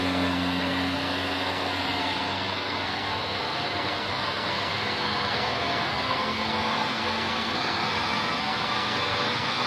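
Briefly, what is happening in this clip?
Audi RS3's rebuilt 2.5-litre five-cylinder engine running under load on a chassis dyno, its pitch rising slowly and steadily as the revs climb through the pull.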